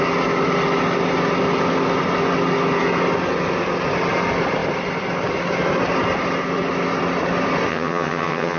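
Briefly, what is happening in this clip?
Yamaha 250 hp V6 outboard on a pontoon boat running at speed, a steady engine hum under the rush of wind and water.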